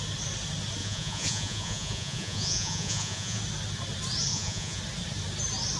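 A bird repeating a high call that rises and then holds level, about every one and a half seconds, faint over a steady low hum. A sharp click near the end.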